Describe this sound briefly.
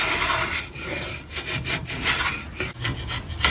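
A rasp worked quickly back and forth over a hickory axe handle, in rough scraping strokes that shave the wood.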